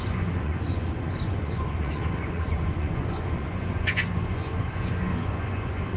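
Outdoor ambience: small birds chirping faintly here and there over a steady low hum, with one short sharp sound about four seconds in.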